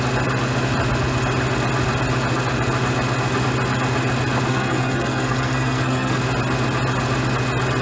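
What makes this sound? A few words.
woodworking machine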